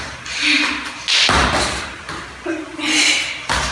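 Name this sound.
footsteps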